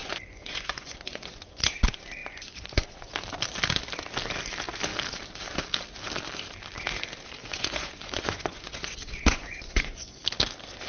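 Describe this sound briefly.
Reformed gym chalk being crumbled and crushed between the fingers: a dense crunchy crackle with frequent sharp snaps as chunks break apart.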